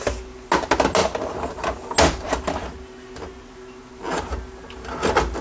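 A VHS cassette being pushed into a Sylvania SV2000 VCR/DVD combo's tape slot and taken in by the loading mechanism: a run of sharp plastic clicks and clunks, the loudest about one and a half seconds in, then softer mechanical rustling near the end.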